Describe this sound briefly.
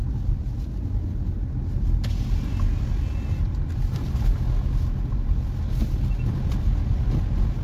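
Car cabin road noise while driving.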